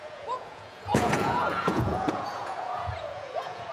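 A loud slam about a second in, from a brawl among merchandise tables, followed by shouting voices.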